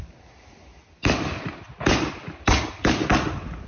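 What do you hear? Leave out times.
Consumer firework compound cake (Verbund) firing gold comet shots.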